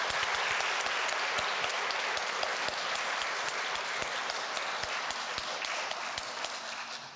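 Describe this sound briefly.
Audience applauding.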